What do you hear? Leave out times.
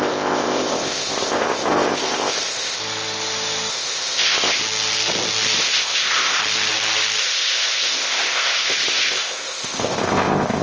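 Align T-Rex 450 Sport electric RC helicopter in flight, heard from its onboard camera: a steady high whine from the motor and drivetrain over the rushing of the rotor blades.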